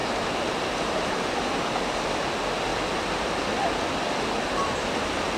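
River water rushing steadily, an even wash of flowing-water noise.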